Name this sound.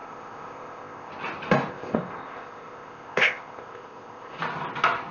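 pizza peel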